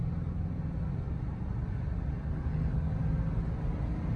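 Road noise inside a moving car's cabin on a freeway: a steady low drone of tyres and engine.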